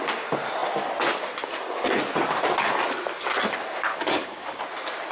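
Footsteps and shuffling over loose rubble and paper debris, making irregular knocks, crunches and scrapes.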